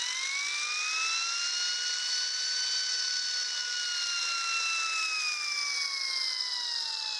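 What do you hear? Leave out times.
Vintage Marx Fire Chief toy car's siren.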